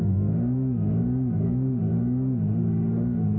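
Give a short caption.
Honda CRF motorcycle engine running under way.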